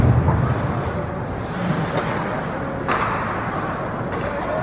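Ice hockey play heard from rinkside: a steady rink hum of skating and play, a low boom from the boards fading at the start, and a sharp crack of stick or puck about three seconds in, with a few fainter clicks.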